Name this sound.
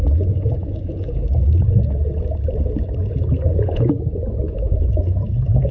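underwater bubbles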